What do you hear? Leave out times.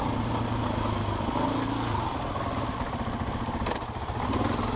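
Husqvarna dirt bike engine running under way on a rough trail.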